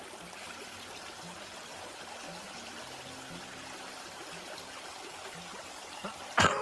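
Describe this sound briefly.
Small river running steadily.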